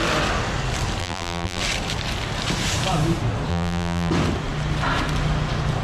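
A large knife paring the rind off a whole pineapple in short cuts, with a sharp chop about four seconds in, over a steady low hum and background chatter.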